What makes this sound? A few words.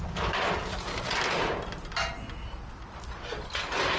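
objects moved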